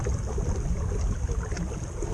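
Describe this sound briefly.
Wind buffeting the microphone in uneven gusts, with water splashing and gurgling along the hull of a 12-foot flat-iron skiff sailing downwind.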